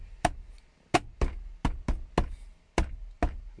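Plastic trim cover of a 2020 Ford F-150's rear center console being knocked and pressed into place by hand: a series of about eleven sharp knocks, two or three a second.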